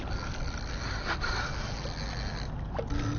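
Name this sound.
fishing reel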